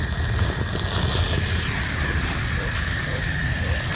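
Metal tongs clinking and scraping in campfire coals as they grip a foil-wrapped fish, with a sharp click about a second in. A steady high-pitched cricket trill runs under it.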